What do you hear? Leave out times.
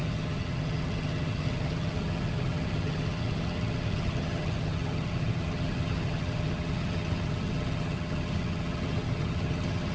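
Cabin sound of a motorhome's 5.9 Cummins inline-six diesel running at a steady cruise: a loud, even low hum that holds the same pitch throughout, with road noise over it.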